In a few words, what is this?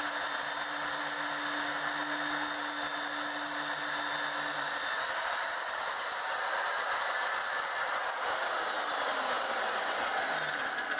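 magnetic drill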